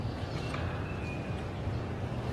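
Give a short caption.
Bird calls outdoors.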